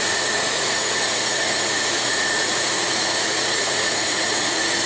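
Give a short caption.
Dumore toolpost grinder running at speed, its wheel grinding the 60-degree point of a lathe center that the lathe turns in reverse, with a shop vacuum drawing off the grinding dust.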